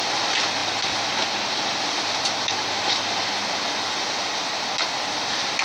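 A hen's beak pecking at a motorcycle's chrome engine cover: about six faint, sharp ticks at irregular intervals.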